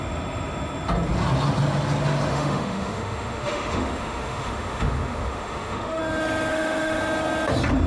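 63-ton CNC hydraulic press brake running: a steady mechanical hum with sharp clunks at the start, about a second in and near the end. A high whine comes in about six seconds in and stops with the last clunk.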